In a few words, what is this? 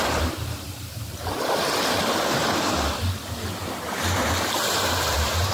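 waves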